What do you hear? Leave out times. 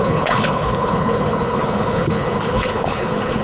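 Steady hum and hiss inside a parked airliner's cabin, with a few sharp clicks and knocks scattered through it.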